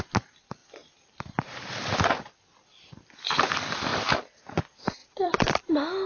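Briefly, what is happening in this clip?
Small plastic Lego bricks clicking and knocking as they are picked over by hand.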